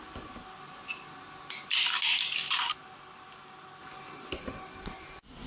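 Liquid poured from a carton into a glass jar: a short burst of splashing and carton rustle about one and a half seconds in, then faint clicks.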